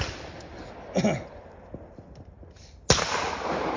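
Two loud shotgun shots about a second apart near the end, a pair fired at clay targets, each trailing a long echo. A short shout comes about a second in.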